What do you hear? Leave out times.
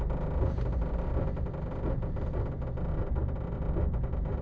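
Sleeper train running, heard from inside its compartment: a steady low rumble with a constant patter of small rattles and clicks from the carriage.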